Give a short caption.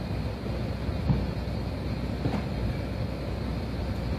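A tractor engine heard from a distance.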